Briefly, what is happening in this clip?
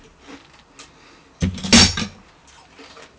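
Refrozen shaved ice crunching and crackling as it is broken by hand and chewed, a close run of small crisp crunches.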